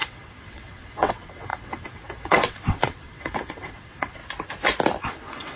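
HDMI and USB cable plugs being pulled from the ports of a mini PC, with hands handling the unit: a scatter of light clicks and knocks, the loudest ones near the middle and about four and a half seconds in.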